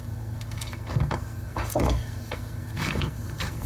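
Handling noises from a hot glue gun and craft pieces on a desktop: a few separate light knocks and clicks, the loudest about halfway through.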